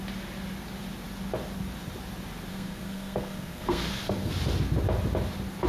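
Hands smoothing and tucking terry-cloth towels stacked on a wooden board: soft rubbing with a few light taps, more of them in the second half, over a steady low hum.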